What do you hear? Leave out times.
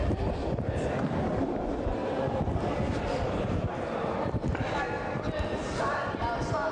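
Children's voices chattering over one another in a sports hall, with scattered dull thuds on the floor.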